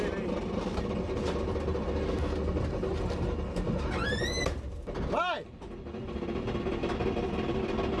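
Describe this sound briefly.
Drift car engine running loud inside the cabin.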